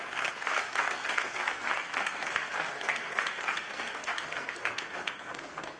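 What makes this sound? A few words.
applause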